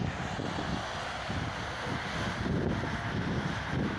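Road traffic on a highway, a steady low rumble of passing vehicles.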